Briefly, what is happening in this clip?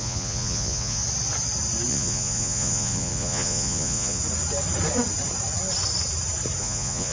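A steady, high-pitched insect chorus that dips briefly now and then.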